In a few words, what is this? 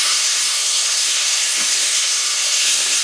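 Tesla coil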